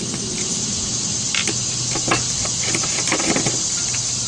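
Screwdriver backing out the wire-clamp screws in a solar panel's plastic junction box: a few small clicks and taps of metal on plastic, the sharpest about halfway through, over a steady hiss and hum.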